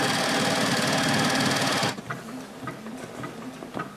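Juki HZL-UX8 computerised sewing machine stitching a buttonhole at a steady speed, stopping abruptly about two seconds in; a few faint clicks follow.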